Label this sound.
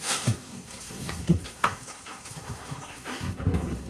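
dog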